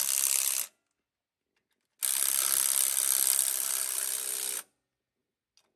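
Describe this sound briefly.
Power wrench running out the bolts of a forklift wheel hub.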